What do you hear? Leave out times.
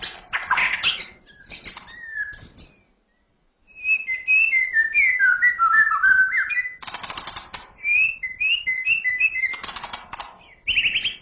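White-rumped shama singing: fast runs of clear, shrill whistled notes that slide up and down in pitch.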